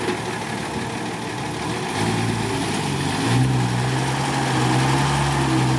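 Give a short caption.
Heavy diesel engine running steadily.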